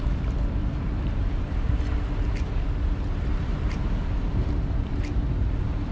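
The ro-ro ferry Seven Sisters' engines running with a steady low rumble and a constant hum as the ship moves out close by, with wind buffeting the microphone.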